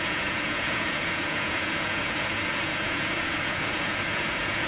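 Steady, even hiss and rushing noise from an instrumental transcommunication (ITC) apparatus played through a loudspeaker: the noise background in which participants listen for faint spirit voices.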